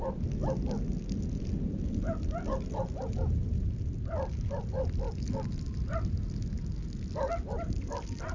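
Steady low rumble of wind buffeting the microphone in an open field during a thunderstorm. Over it come repeated short animal calls in quick runs of several at a time.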